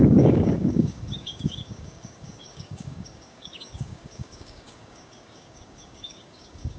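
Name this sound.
ground squirrel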